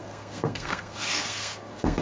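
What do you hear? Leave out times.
Hands-on kitchen prep sounds: scattered light knocks and taps of tools and hands on a work surface, with a few short rustles, over a low steady hum.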